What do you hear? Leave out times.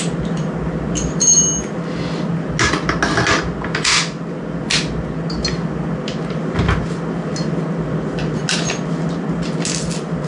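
Small metal camera quick-release parts being handled.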